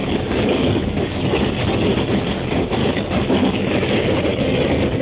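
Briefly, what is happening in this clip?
KiHa 40 diesel railcar's engine running steadily, heard from inside the cab as the railcar travels along the track.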